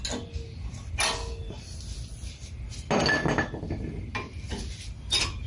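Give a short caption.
Front brake pads and their metal clips clinking and scraping against the caliper bracket as they are pried out with a flathead screwdriver: irregular small metallic clicks and knocks, a few of them ringing briefly.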